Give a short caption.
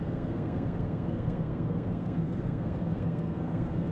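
Car driving along a road, with steady engine and road noise heard from inside the cabin.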